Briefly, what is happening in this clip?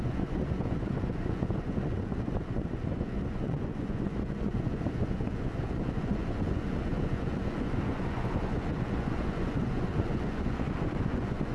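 Steady low rumble of road traffic, with wind buffeting the microphone.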